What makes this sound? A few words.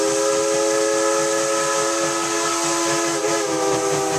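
steam locomotive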